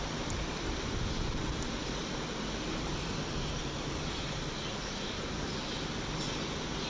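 Steady rushing background noise with a low rumble underneath, broken by a brief dropout just after the start.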